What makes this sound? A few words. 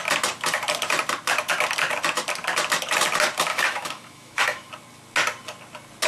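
keyboard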